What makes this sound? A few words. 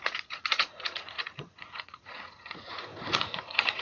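toy train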